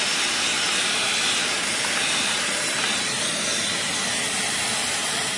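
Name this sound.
vacuum cleaner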